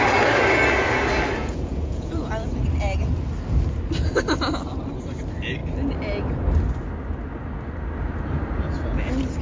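Loud crowd noise from a packed baseball stadium for about two seconds. It cuts off suddenly to the steady low road rumble inside a moving car, with a few brief bits of voice over it.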